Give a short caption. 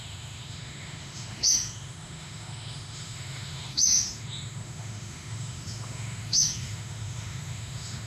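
Forest ambience.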